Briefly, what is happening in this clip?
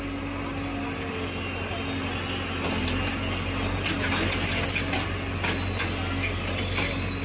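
Excavator's diesel engine running steadily.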